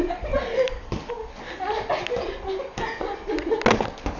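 Onlookers talking and laughing, with one loud, sharp smack almost four seconds in.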